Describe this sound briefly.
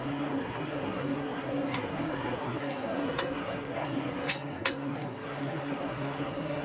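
Steady hum of walk-in freezer refrigeration equipment running, with a few single light clicks as the sensor wiring is handled.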